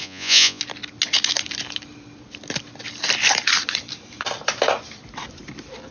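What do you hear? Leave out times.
Paper wrappers of half-dollar coin rolls being torn open and crinkled, in short bursts on and off.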